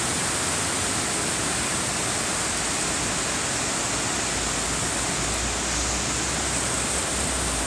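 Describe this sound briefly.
Heavy tropical rain pouring steadily over the city, a dense, even hiss with no let-up.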